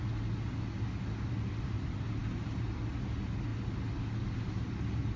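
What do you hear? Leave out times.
Steady low rumble inside a Boeing 777's cabin as the airliner rolls along the ground, with the engines near idle: an even, unchanging drone.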